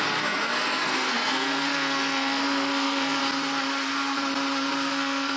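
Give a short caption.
Britânia BLQ970 countertop blender blending a liquid batter of eggs, butter, sugar and warm water.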